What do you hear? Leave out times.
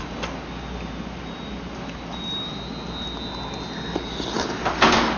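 A person slurping siraegi soup, sucking the broth and soft radish greens off a spoon.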